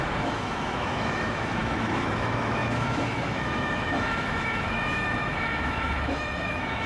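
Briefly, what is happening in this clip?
German two-tone emergency sirens (Martinshorn) from fire engines and an ambulance on an emergency run, switching steadily between a high and a low note over road traffic noise. The sirens come up out of the traffic noise and grow clearer.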